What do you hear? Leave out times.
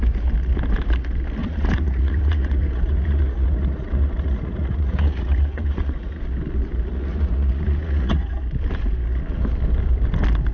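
Mountain bike rolling fast over a dirt singletrack: steady tyre and riding noise with a heavy low rumble of wind on the microphone, and scattered clicks and rattles from the bike over bumps.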